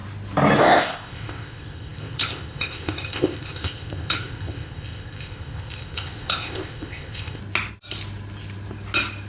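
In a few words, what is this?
spoon and bowl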